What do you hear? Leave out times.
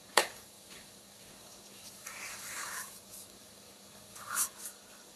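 Metal spoon scraping softened ice cream out of its carton into a food-processor bowl.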